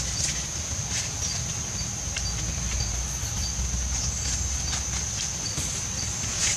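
Steady high-pitched drone of forest insects, with a fainter repeated pip just below it. Scattered light clicks and rustles from handling the branches of a pole frame come and go over it.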